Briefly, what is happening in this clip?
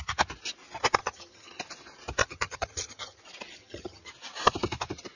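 Chisel chipping and scraping away concrete: runs of quick, sharp taps and scrapes, with short pauses between runs.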